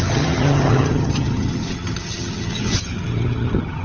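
A passing motor vehicle's engine drone, low and steady, swelling in the first second and stopping shortly before the end, with light crackling of dry grass and stems as a plastic wheel trim is pulled free.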